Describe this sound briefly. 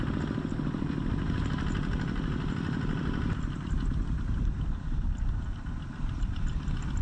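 Single-cylinder diesel engines of Kubota walking tractors chugging with a rapid knock while hauling loaded rice trailers.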